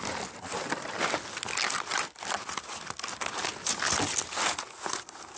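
Dry grass and leaves rustling and crackling close to the microphone, a dense run of irregular crisp snaps and crinkles.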